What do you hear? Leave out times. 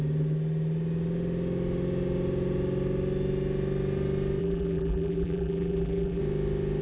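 Audi R8's V10 engine running at a standstill, its pitch drifting slowly down and back up several times rather than holding a steady idle, with a few brief breaks.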